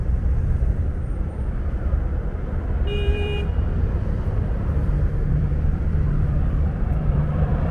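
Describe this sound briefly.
Steady city street traffic rumble.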